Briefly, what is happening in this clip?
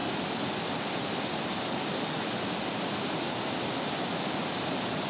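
Waterfall cascading down a stepped rock face into a pool: a steady, even rush of falling water.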